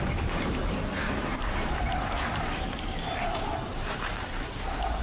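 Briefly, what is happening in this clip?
Outdoor rural ambience.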